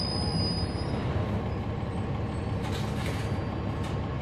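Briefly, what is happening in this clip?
Cummins ISL9 diesel engine of a 2011 NABI 416.15 transit bus heard from on board, running low and steady.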